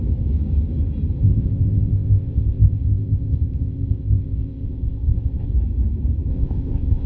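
Norfolk Southern freight train's cars, covered hoppers and boxcars, rolling past: a steady low rumble of steel wheels on the rails, heard from inside a car.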